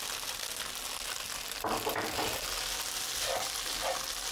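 Grated smoked tofu frying in a pan, sizzling steadily as it crisps, with two sharp knocks close together a little under two seconds in.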